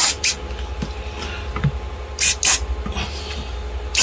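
Aerosol can of super glue (CA) accelerator sprayed in short hissing bursts: three quick ones at the start, two about two and a half seconds in, and one near the end. The accelerator sets the super glue on the joint almost at once.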